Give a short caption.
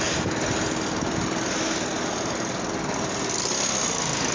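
City street traffic at a crosswalk: a vehicle engine running close by.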